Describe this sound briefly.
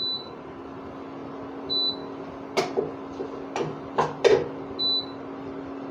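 Electric cooktop's control panel giving seven short high beeps as its buttons are pressed.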